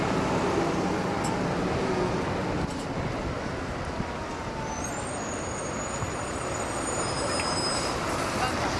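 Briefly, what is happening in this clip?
Busy city street traffic heard from the open top deck of a bus: cars, a truck and a city bus running close by in a steady mix of engine and tyre noise.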